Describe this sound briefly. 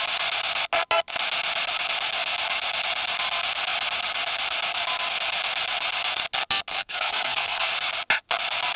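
Steady loud hiss of static, cut several times by brief sudden dropouts, with faint short tones in places: noise played during a spirit-communication session, in which a message is read from it.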